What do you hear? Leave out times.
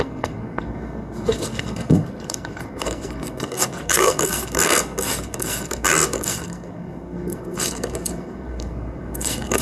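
Scrubbing and scraping strokes as caked dust is cleaned off a laptop CPU heatsink with alcohol, coming in several runs of quick strokes with quieter handling noises between.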